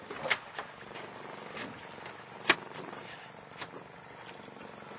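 Steady rushing noise aboard a small boat at sea, with several sharp knocks, the loudest about two and a half seconds in.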